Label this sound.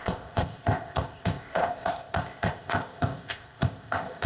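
mortar and pestle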